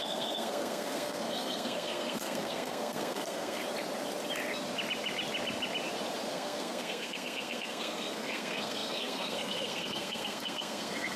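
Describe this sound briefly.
Small songbirds chirping and singing rapid trills over a steady outdoor hiss.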